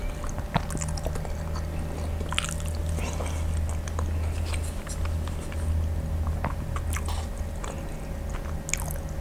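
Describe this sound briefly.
Close-miked eating sounds: chewing and wet mouth clicks over mouthfuls of yogurt and basmati rice eaten from a wooden spoon, with many small crackles.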